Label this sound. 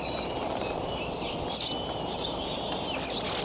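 birds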